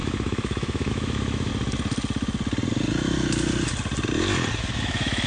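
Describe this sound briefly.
Enduro dirt bike engine running steadily under load off-road.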